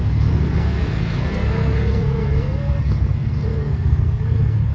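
A cat yowling in two long, wavering calls, the first about two seconds long and rising at its end. Under them runs a steady low rumble, with a few faint bird chirps.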